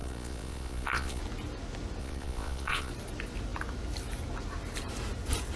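A husky's mouth smacking and licking: a few short wet clicks over a steady low rumble.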